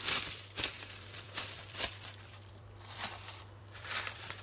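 Plastic cling film crinkling and crackling in a run of short bursts as it is pulled out and stretched over a glass baking dish.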